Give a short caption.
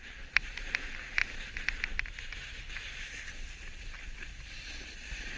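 Edges sliding and scraping over firm snow, heard up close by a camera on a moving rider.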